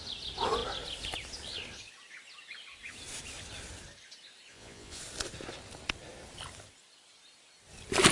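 Open-air ambience with birds chirping, and intermittent rustling and water-sloshing noises from handling the catch at the water's edge, broken by a few brief silent gaps. The loudest part is a short noisy splash-like burst near the end.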